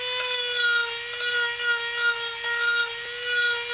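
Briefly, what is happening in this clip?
Dremel rotary tool running at high speed with a sanding attachment, rounding down carved wood. A steady high whine whose pitch wavers slightly as the tool bears on the wood.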